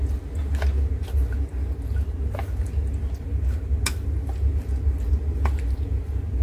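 Chopsticks tossing wet squid, soaked vermicelli and black fungus in a stainless steel bowl: soft squishing with a few sharp clicks of the chopsticks against the metal, over a steady low hum.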